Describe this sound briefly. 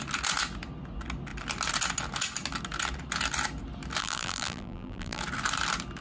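Old Diansheng 3x3 Rubik's-type cube being solved fast: its plastic layers clack and click in rapid bursts of turns, broken by short pauses between sequences.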